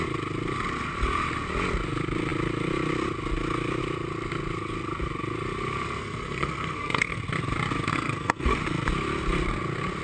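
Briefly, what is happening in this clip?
Honda TRX450R quad's single-cylinder four-stroke engine under race load on a trail, revving up and falling back over and over as the rider works the throttle and gears. The chassis clatters and scrapes over the rough ground.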